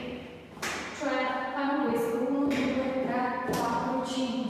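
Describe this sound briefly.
A woman talking in Italian, with a few taps and thumps of cowboy-boot steps on the floor.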